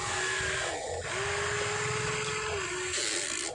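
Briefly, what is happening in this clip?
HUINA remote-control toy excavator's electric motors whining steadily as the boom lowers and the bucket digs into sand, the whine dipping and breaking off briefly a few times as the motors change load.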